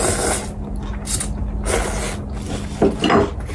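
A person eating up close with chopsticks from a small plate: several soft bursts of mouth and breath noise, then a short, sharper and louder sound a little after three seconds in.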